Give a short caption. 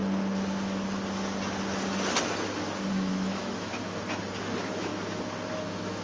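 Heavy demolition excavator's diesel engine running under load with a high hydraulic whine, a deep droning tone that comes and goes, and two sharp knocks.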